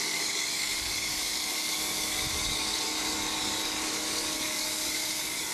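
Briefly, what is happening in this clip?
Pressure washer running a foam cannon: a steady motor-and-pump whine under the hiss of the spray.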